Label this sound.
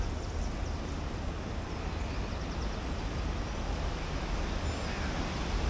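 birds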